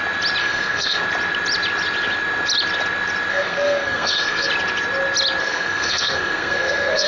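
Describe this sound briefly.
Small birds chirping.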